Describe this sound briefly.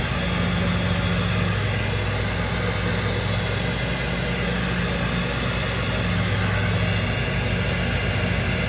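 Small craft heat gun running steadily, its fan blowing with an even hiss over a low hum, used to pop bubbles in freshly poured epoxy resin.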